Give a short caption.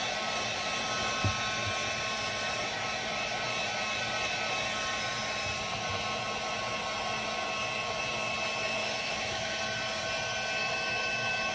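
Heat gun switched on.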